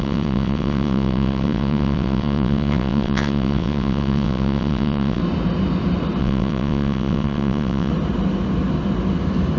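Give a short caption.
Steady cabin drone of an Airbus A319 taxiing on its two CFM56 engines, with a faint whine over a low rumble.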